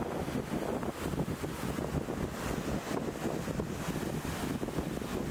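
Wind buffeting the microphone, over small lake waves washing against a rocky shore.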